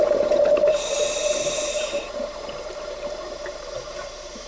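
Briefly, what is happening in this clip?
A scuba diver breathing through a regulator, heard underwater.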